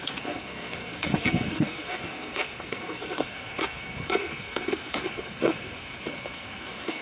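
Irregular light clicks and taps of small plastic parts being handled, with a small cluster about a second in and scattered single clicks after, over faint steady hiss.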